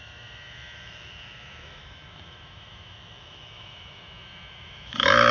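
An opened-up refrigerator compressor, drained of its oil and wired straight to power, hums steadily, then about five seconds in its motor starts with a loud, rough running sound whose pitch wavers up and down. It dips out briefly near the end. The compressor is running dry, with no oil.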